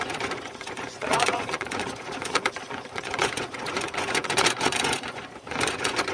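Bicycle being ridden: a steady, rapid rattling clatter with rushing noise.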